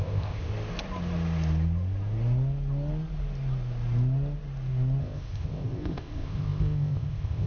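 Suzuki Samurai's engine revving hard through deep mud, heard from inside the cab, its pitch rising and falling about once a second as the throttle is worked. Mud and water splash against the windscreen and body over it.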